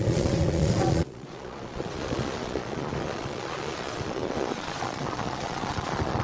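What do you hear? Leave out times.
Outboard motor of a rigid inflatable boat running at speed over a choppy sea, with heavy wind on the microphone and rushing water.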